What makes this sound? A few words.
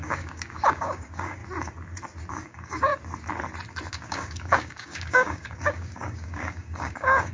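puppy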